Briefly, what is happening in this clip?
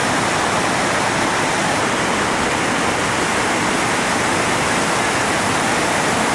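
Whitewater rapid rushing over rock ledges: a loud, steady, unbroken rush of churning water.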